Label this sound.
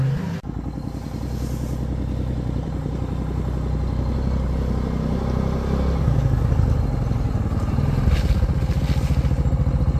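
scooter engine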